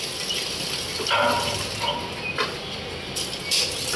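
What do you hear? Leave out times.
A steady stream of liquid splashing onto a concrete floor: a dairy cow urinating in the milking stall.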